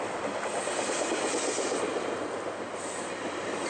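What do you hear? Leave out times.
GO Transit bilevel passenger coaches rolling past and slowing to a stop.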